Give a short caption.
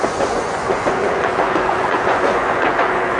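Hiroshima Electric Railway streetcar passing on street track, its wheels clattering over the rail joints in quick clicks.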